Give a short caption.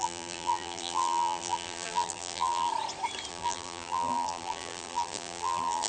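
An animal calling.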